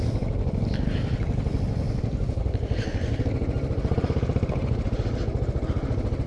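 Royal Enfield Bullet's single-cylinder engine running steadily at low speed under the rider, with a fast, even pulsing, while crossing a rough gravel track.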